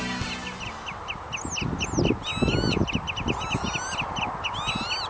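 Birds calling outdoors: a fast run of short, repeated chirps, about four or five a second, with higher swooping whistles over them. Irregular low gusts of wind buffet the microphone underneath.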